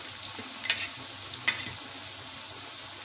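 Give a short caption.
Spiral of churro dough deep-frying in hot oil, a steady bubbling sizzle with a sharp tick now and then.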